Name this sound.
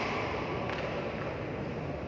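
impact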